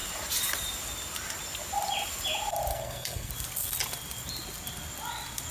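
Birds calling twice in quick succession about one and a half seconds in, over faint outdoor background, with a few sharp clicks scattered through.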